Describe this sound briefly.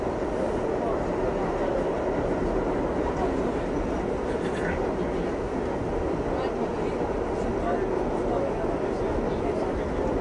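Steady running rumble and wheel-on-rail noise of an R68A subway car at speed in a tunnel, heard from inside the car.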